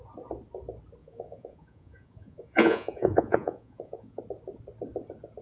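Metal trowel scraping skim coat across a rough concrete ceiling in quick, repeated strokes, about four or five a second, with a louder, sharper scrape about two and a half seconds in.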